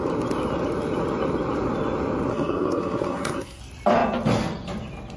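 Handheld butane torch burning with a steady hiss as it relights hickory wood chips in a foil pouch; the flame shuts off abruptly near the end. A short loud sound follows about half a second later.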